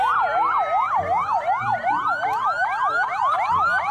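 Several ambulance sirens sounding at once. A fast yelp rises and falls about three times a second, with a slower wail gliding underneath it.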